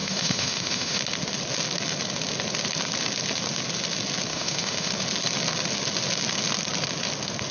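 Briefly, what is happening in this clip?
Wildfire burning through dry grass and shrubs: a steady hiss dense with fast crackles and small snaps.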